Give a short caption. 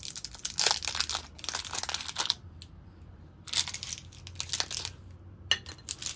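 Foil wrapper of a Cadbury Dairy Milk lollipop crinkling and tearing as fingers pick and peel it open, in irregular crackling bursts.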